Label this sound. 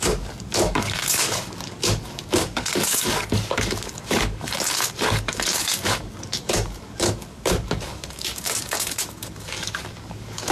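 slime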